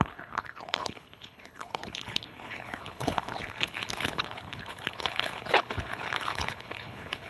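Someone crunching and chewing Jacobina biscuits close to the microphone: a dense run of sharp crackles, with a few louder crunches along the way.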